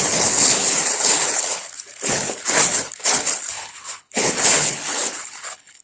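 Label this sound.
plastic bag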